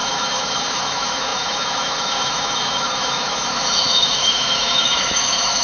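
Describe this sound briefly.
Precision Matthews PM-1127VF-LB variable-speed metal lathe running under power, turning a large metal tube while the cutting tool takes a pre-finish pass.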